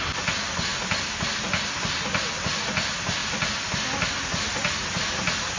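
Steam locomotive hissing steadily as steam vents from around its cylinders while it rolls slowly, with a regular light click about three times every two seconds.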